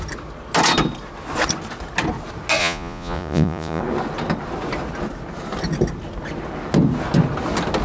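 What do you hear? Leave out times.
Irregular knocks, clicks and rustles inside a car, over a low steady hiss.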